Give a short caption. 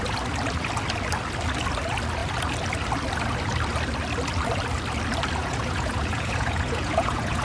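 A shallow stream trickling over rocks and gravel, a steady rush of water with no pauses.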